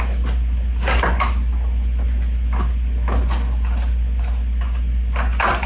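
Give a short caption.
Scattered clicks and knocks of a Snix four-stroke chainsaw being handled while its engine oil is checked at the filler cap.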